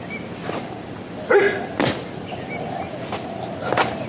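Sharp slap sounds from a kung fu form being performed: a loud slap about two seconds in and a lighter one near the end, from the performer's hands or feet striking. Just before the loud slap there is a brief pitched call.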